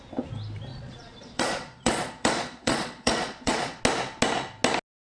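Hammer blows on a metal tube sleeve resting on a bench vise's anvil, crushing the sleeve onto a weight. About one and a half seconds in, nine sharp metallic strikes come at a steady two and a half a second, each ringing briefly.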